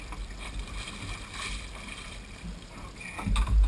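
Water splashing and sloshing against the side of a small boat as a hooked permit is handled at the surface. Near the end comes a louder burst of splashing as the fish is lifted out of the water.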